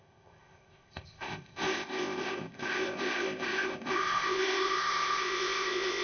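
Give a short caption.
Power drill boring into a brick wall in two long runs.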